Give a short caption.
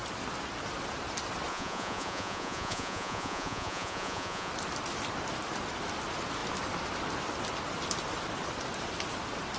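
Steady rain: an even patter with scattered sharp drop ticks.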